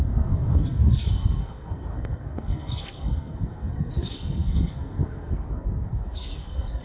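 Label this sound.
bird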